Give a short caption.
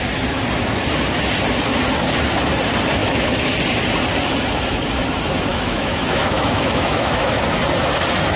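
Sea surf breaking and washing over rocks and sand: a steady rush of broken waves and foam that swells louder a few times as bigger waves come in.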